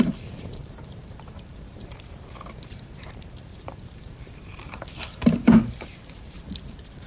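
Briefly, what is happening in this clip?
Paper being handled and cut with scissors: irregular rustling and crisp snips and clicks.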